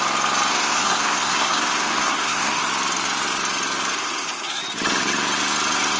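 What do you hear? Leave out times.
Iseki five-row riding rice transplanter's engine running steadily under load as the machine drives through the flooded paddy and plants seedlings, with mechanical clatter from the machine.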